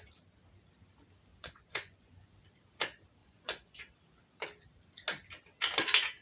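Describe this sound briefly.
Hand tools working bolts and metal fittings on a workbench frame.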